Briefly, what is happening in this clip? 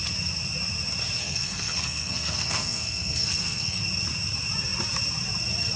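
Steady high-pitched buzzing of an insect chorus in the trees, over a low steady rumble, broken by a few short sharp sounds.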